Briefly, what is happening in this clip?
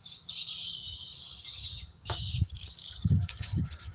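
Birds chirping steadily in the background.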